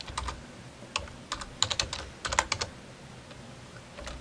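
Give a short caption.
Computer keyboard typing.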